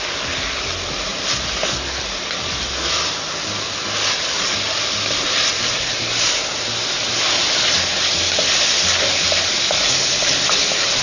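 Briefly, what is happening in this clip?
Partly browned ground beef with onion and spices frying in a white enamelled pot, sizzling steadily, while a wooden spoon stirs through it, scraping and tapping now and then.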